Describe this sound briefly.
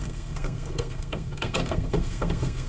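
Irregular small clicks and scrapes of a screwdriver turning a light switch's mounting screw into a plastic two-gang electrical box, with the metal switch strap knocking against the box, over a low steady rumble.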